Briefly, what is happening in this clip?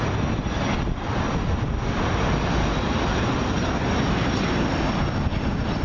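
Cessna 525B Citation CJ3 business jet's twin Williams FJ44 turbofans running on the ground.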